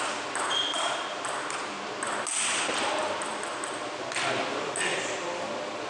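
Table tennis ball clicking off bats and table in a rally, a run of short sharp pings at an irregular pace, the sharpest a little past halfway, with more pings from nearby tables in the hall.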